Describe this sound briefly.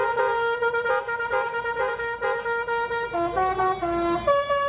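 A bus's Basuri telolet horn playing a tune of clear, stepped notes without a break.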